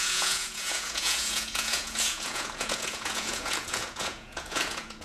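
Plastic snack bag of cheddar Goldfish crackers being pulled and torn open, the packaging crinkling and crackling with a louder rip at the start, dying down toward the end.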